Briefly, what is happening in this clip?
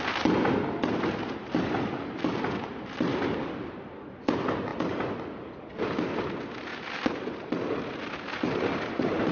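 Fireworks bursting overhead.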